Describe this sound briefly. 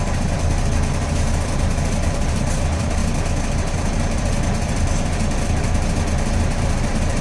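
Scania L113CRL bus's rear-mounted 11-litre six-cylinder diesel engine running steadily, heard from inside the passenger saloon as a constant low drone.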